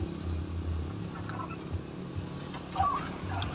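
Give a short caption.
Toyota Sienta minivan's engine idling with an uneven low rumble while the car stands on a steep hairpin climb, just before it pulls away.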